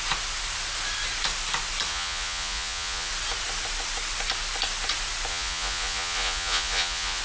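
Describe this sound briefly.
Cherry silent red mechanical keyboard switches pressed by finger one after another, giving short clicks, now single, now two or three close together, over a steady hiss. One switch has its stock spring and the other a lighter SPRiT 20CN 25S spring (20 g actuation, 25 g bottom-out).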